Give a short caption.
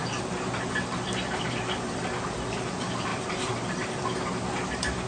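Scattered light taps and rubbing of a folded leather case being pressed and handled on a granite slab.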